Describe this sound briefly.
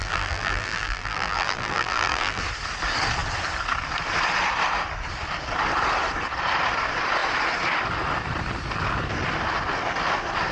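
Skis sliding and scraping over hard-packed piste snow, with wind rushing over the microphone.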